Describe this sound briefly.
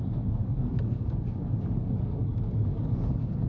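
Airbus A330-200 airliner heard from inside the cabin through the last of the approach, touchdown and roll-out on a wet runway: a loud, steady, deep rumble of engines, airflow and wheels, with a few faint clicks.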